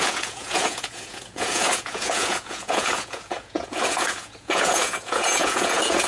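Small hardware parts clattering and clinking as someone rummages through them, busiest and loudest for a couple of seconds past the middle, then dying down.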